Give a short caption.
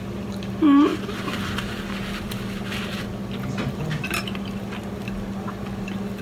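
Close-up eating sounds: chewing fried chicken, with a few sharp clicks of cutlery on a plate.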